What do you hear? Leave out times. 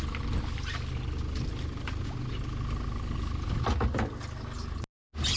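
A small boat's motor running steadily, with occasional knocks and clicks.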